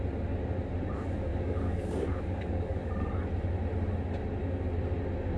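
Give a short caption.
Heavy mining machinery's large diesel engines running with a steady low drone as a Liebherr 9400 hydraulic excavator loads a Cat 785C haul truck.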